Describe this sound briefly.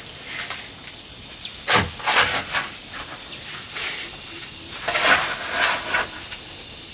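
Insects buzzing steadily in a high pitch.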